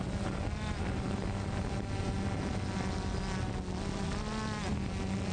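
DJI Phantom 2 quadcopter's four electric motors and propellers whining steadily, heard from the camera mounted on the drone, the pitch wavering up and down as the motors adjust speed.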